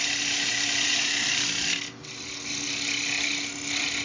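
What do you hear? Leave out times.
Wood lathe running with a steady motor hum while a hand-held turning tool cuts the spinning wooden bottle form, giving a loud hissing, rasping cutting sound. The cutting noise breaks off briefly a few times in the later part.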